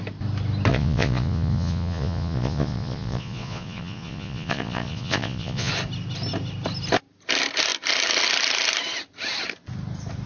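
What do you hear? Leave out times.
Socket wrench and hand tools loosening the bolts on a lawn mower's carburetor and air-filter base.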